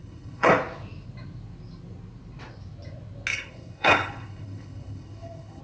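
A metal spoon clinking against glass baking dishes while filling is scooped out: two sharp, ringing clinks, one under a second in and one about four seconds in, with a couple of lighter taps between them.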